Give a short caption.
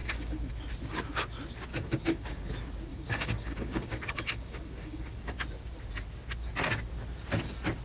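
Irregular faint clicks and taps of a plastic sunroof sunscreen frame and its rail being handled and pressed into place, with a few sharper knocks among them, over a low steady hum.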